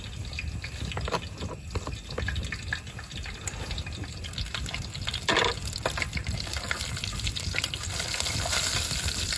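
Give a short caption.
Hands at work preparing food over a camp cooking setup.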